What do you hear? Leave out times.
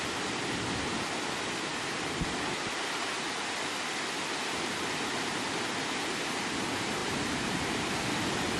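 Small waterfall pouring into a rock pool, a steady rush of falling water.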